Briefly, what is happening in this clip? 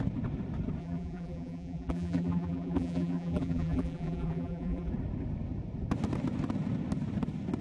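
Large aerial fireworks display firing a dense, unbroken barrage.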